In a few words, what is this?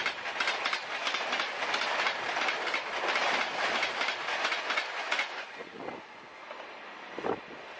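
train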